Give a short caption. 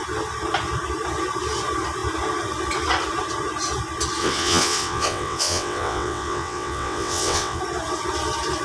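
Busy kitchen noise: a steady rushing, with a metal ladle scraping and clinking against a wok and dishes now and then.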